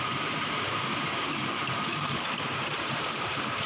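Water trickling from a cotton-cloth bundle of fresh chhena as it is wrung out over a metal mesh sieve, steady throughout, over a constant background hiss.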